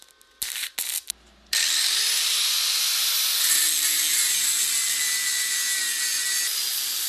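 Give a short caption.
Stick-welding arc crackling in short, stop-start bursts as a nut is welded onto the steel air compressor tank.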